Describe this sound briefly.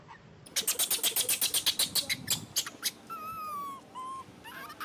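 Long-tailed macaques calling.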